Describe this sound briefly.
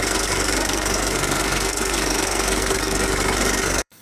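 Film projector running.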